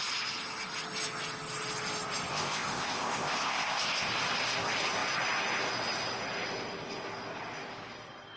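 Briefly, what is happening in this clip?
Twin General Electric F404 jet engines of a McDonnell Douglas F/A-18B Hornet running as it rolls along the runway.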